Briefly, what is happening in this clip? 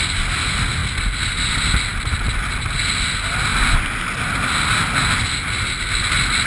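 Wind buffeting the microphone over surf washing and fizzing across a shallow rocky reef, the wash swelling and ebbing.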